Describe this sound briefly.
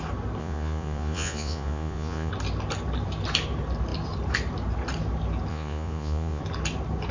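A person chewing a mouthful of foot-long coney hot dog with the mouth closed: soft, irregular wet mouth clicks and smacks over a steady low hum.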